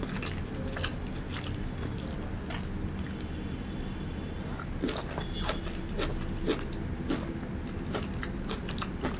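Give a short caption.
Close-miked chewing and biting of pan-fried noodles and crisp vegetables, with many small crisp crunches and mouth clicks scattered throughout.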